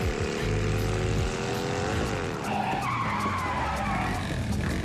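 A vehicle engine accelerating hard, its pitch climbing and then dropping back at a gear change about two seconds in. Tyres then skid and squeal for a second or two as the vehicle pulls up sharply.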